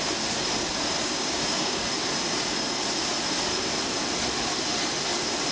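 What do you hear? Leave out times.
F/A-18 jet engines running on a carrier flight deck: loud, steady jet noise with a constant high whine over it.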